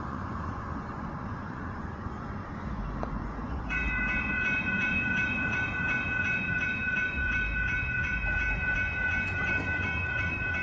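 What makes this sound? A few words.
crossing bell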